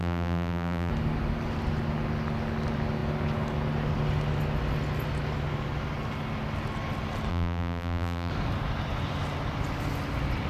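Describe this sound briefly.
An engine running steadily at a constant speed, with a steady hum.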